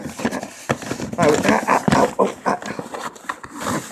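Hard plastic clicking and rattling as a hand fishes a die-cast Hot Wheels car out from inside a plastic playset, with several sharp knocks and some low voice sounds among them.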